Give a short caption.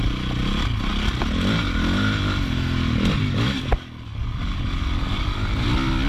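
Honda CRF450 motocross bike's single-cylinder four-stroke engine, revving up and falling back over and over as it is ridden hard around a dirt track.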